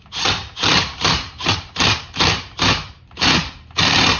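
Cordless power driver run on a valve spring compressor in short trigger bursts, about two to three a second, slowly pressing a valve spring down on a 6.1 Hemi cylinder head so the keepers can come out.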